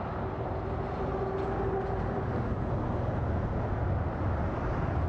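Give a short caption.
Steady road traffic: lorry and car engines and tyre noise on tarmac as vehicles pass along the road.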